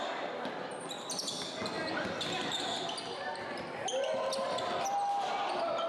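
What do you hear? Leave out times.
Basketball game sounds echoing in a gymnasium: spectators' voices calling and shouting over one another throughout, with a basketball bouncing on the hardwood floor.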